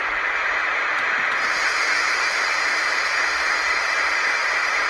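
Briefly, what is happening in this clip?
Sound output of a DCC-sound-fitted N gauge Dapol Class 56 locomotive model, played through two small 10 x 25 mm bass speakers in its roof: a steady hiss with no clear engine beat.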